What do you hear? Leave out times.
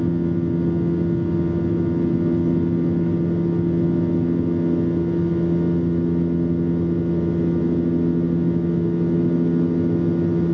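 Cabin noise of a passenger jet climbing after takeoff: a steady engine drone with a low hum over a rush of noise.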